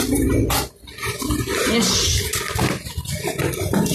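Low, wordless voices, with a few sharp clicks.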